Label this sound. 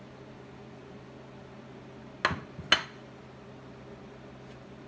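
kitchenware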